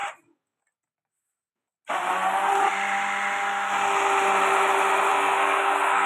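Silver Crest stick blender motor running steadily at high speed in a plastic beaker of milkshake, a continuous whirring whine. The sound cuts out to dead silence about half a second in and picks up again, running steadily, about two seconds in.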